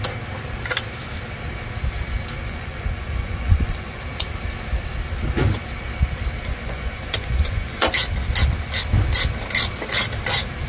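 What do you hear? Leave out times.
T-handle socket wrench loosening the bolt on a lawnmower engine's exhaust muffler.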